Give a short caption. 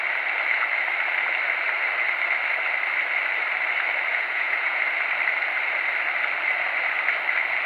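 Steady splashing hiss of a pond fountain aerator spraying water, growing a little louder late on.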